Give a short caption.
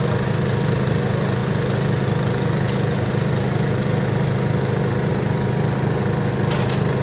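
An engine running steadily at a constant speed, with a fast even pulse.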